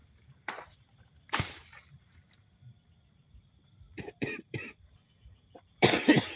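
A person coughing in short bursts: one sharp cough about one and a half seconds in, three quick ones past the middle, and the loudest, longest near the end.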